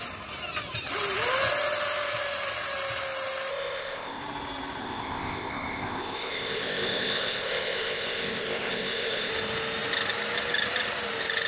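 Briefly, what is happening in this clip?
Heavy handheld electric drill boring through a steel truck chassis rail, its motor whining steadily under load as the twist bit cuts into the metal.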